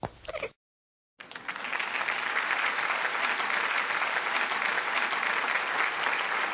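A crowd applauding: dense clapping that starts about one and a half seconds in and stops abruptly at the end.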